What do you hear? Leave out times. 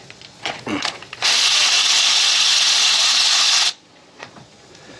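Irregular clicks and knocks of the socket and tool being handled.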